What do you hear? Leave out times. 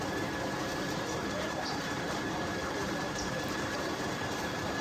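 Steady mechanical drone of a running motor, with a faint constant whine; a few small scrapes and taps of fish and net on wet mud over it.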